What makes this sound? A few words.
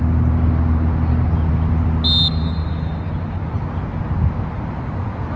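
whistle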